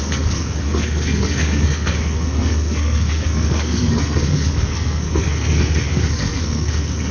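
Indian Railways LHB passenger coaches rolling past at low speed on departure, with a steady rumble and hiss. Irregular short knocks come through as the wheels cross rail joints.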